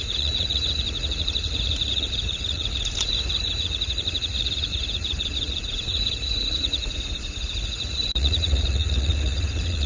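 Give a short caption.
Crickets chirping in a continuous high-pitched pulsed trill that swells and eases in long phrases, over a low rumble.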